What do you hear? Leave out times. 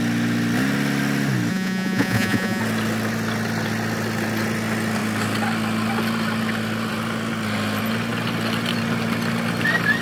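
John Deere 455E crawler loader's diesel engine running steadily with a low hum.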